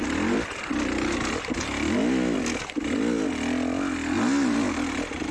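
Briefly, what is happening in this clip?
Trail motorcycle engine being ridden, its pitch rising and falling over and over as the throttle is opened and closed.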